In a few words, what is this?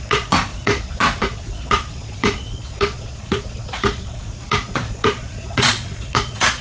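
knocking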